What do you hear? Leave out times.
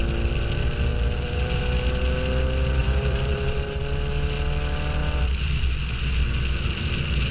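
Car driving at speed, heard with wind on an outside-mounted microphone.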